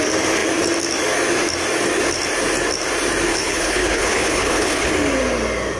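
Kenwood electric hand mixer running, its beaters whipping cream and condensed milk in a glass bowl. The motor starts suddenly, its hum wavering in pitch as the beaters work, and dies away near the end.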